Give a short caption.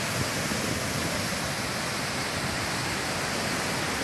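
Water rushing through a dam's open spillway gates and crashing down the spillway: a loud, steady rush of noise, the sound of a flood release from the reservoir.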